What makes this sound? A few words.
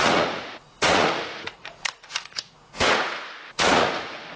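rifle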